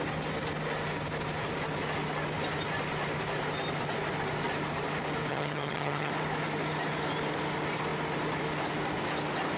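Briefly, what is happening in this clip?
Caterpillar D10R crawler dozer's V12 diesel engine running steadily under load as it drags its rear ripper shanks through the soil, with the rattle of its steel tracks.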